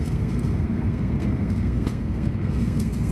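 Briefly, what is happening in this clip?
Interior cabin noise of an N700 Series Shinkansen running at speed: a steady low rumble with a faint high whine, and a few light clicks and knocks from the seat fittings being handled.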